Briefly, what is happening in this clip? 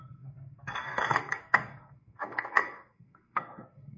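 Metal hand tools clinking and clicking against a scooter's CVT rear clutch as a clutch holder tool and socket wrench are fitted to the clutch nut.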